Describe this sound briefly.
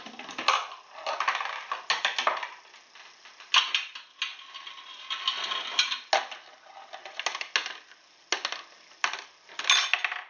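A homemade chain-reaction machine running.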